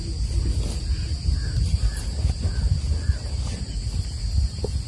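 Crickets trilling steadily in a high, unbroken drone, over a low steady rumble, with a few faint short chirps in the middle.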